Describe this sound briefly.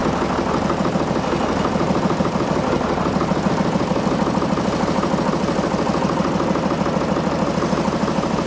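Front-end loader's engine running steadily at a constant speed.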